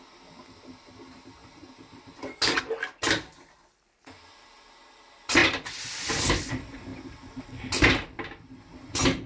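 Train vacuum toilet flushing with a stainless-steel bowl: two short loud bursts about two and a half seconds in, then a loud rush of suction about five and a half seconds in lasting about a second, and two more short bursts near the end.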